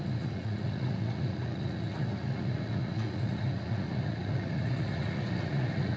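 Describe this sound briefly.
Pickup truck's engine running steadily at low revs as it reverses slowly with a trailer hitched.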